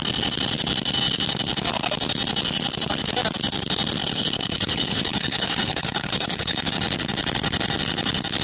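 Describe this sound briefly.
Tandem-rotor CH-47 Chinook helicopter in flight, heard from inside the cabin: very loud, steady noise with a high whine over a deep drone.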